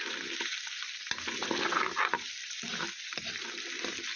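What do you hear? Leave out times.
Pork cubes frying and sizzling in a metal wok with a steady hiss, stirred with a metal ladle that scrapes and clacks against the pan at irregular moments.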